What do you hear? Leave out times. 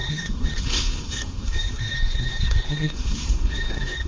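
Minelab Equinox 600 metal detector giving a target signal.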